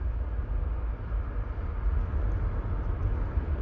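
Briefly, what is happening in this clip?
A 1993 Mercedes-Benz W124 220CE coupe being driven, its 2.2-litre four-cylinder engine running under a steady low road rumble.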